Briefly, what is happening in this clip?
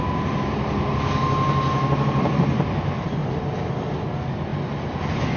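Cummins ISL9 diesel engine of a 2011 NABI 416.15 (40-SFW) transit bus running under way, heard from the rear of the cabin.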